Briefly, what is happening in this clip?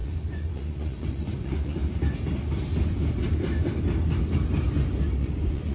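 Freight cars rolling past on steel rails: tank cars, covered hoppers and boxcars making a steady rumble, with wheels clicking over the rail joints.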